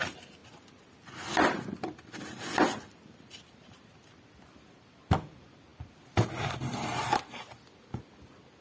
Sound effects > Objects / House appliances
Chopping an apple into wedges on a chopping board